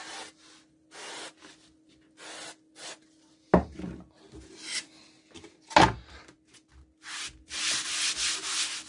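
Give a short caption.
Wood and MDF panels being handled and worked on a workbench: a string of short, irregular rubbing and scraping strokes.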